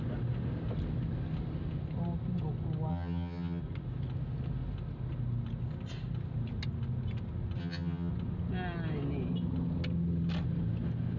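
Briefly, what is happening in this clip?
Car driving along a road, its engine and tyres making a steady low hum.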